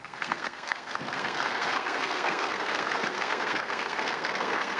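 Audience applauding. The clapping starts suddenly, swells over the first couple of seconds, then holds steady.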